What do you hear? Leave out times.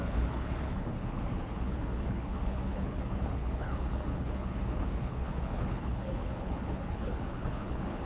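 Steady outdoor city ambience: a constant low rumble of traffic and moving air on the microphone, with faint voices of passers-by now and then.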